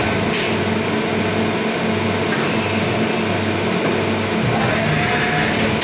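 CNC machine running a program: a steady machine noise with short motor whines that rise and fall as the axes move the tool along its path. A few sharp clicks, the loudest near the end.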